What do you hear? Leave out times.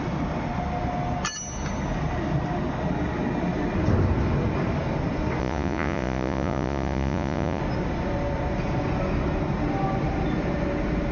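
Steady loud machinery noise of an industrial workshop, with a few light metallic clinks.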